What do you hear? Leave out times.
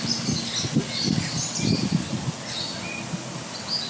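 Small birds chirping and calling in many short high notes, over irregular low thumps and rumbles.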